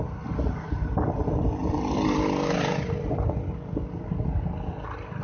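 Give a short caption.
Yamaha Mio Sporty scooter's single-cylinder engine running at low speed, with wind buffeting the microphone.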